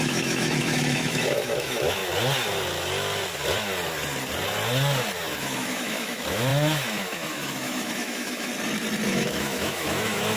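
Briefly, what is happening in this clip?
Husqvarna chainsaw running and cutting through pallet boards, its chain freshly sharpened.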